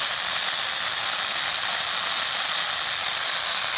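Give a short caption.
Pyrotechnic ground fountain burning: a steady, even hiss of spraying sparks, with no bangs.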